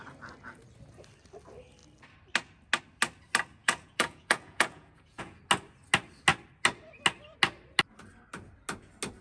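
Hammering: sharp, evenly spaced knocks, about three a second, starting about two and a half seconds in.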